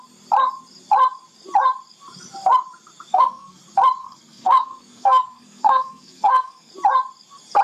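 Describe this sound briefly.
Barred rail (tikling) calling.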